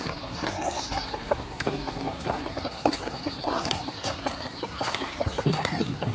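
Chickens clucking, with many quick high chirps.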